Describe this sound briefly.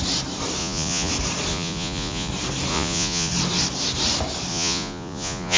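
A handheld duster scrubbed rapidly back and forth over a whiteboard, wiping off marker writing.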